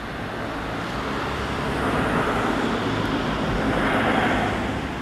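A road vehicle passing by: a rushing noise that swells about a second in and fades away near the end, over a steady low traffic hum.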